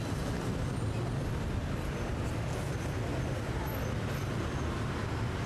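Steady rumble of street traffic, an even low noise with no distinct events standing out.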